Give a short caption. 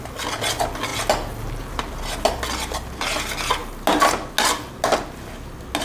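A spoon stirring and scraping in a cooking pan of frying coconut masala, with irregular sharp clinks as it knocks against the pan, and a faint sizzle underneath.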